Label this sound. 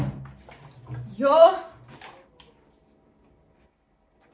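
knock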